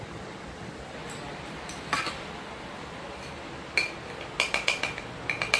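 Makeup containers and tools being handled, making light hard clicks and clinks: a couple of single taps, then a quick run of about a dozen taps in the last two seconds.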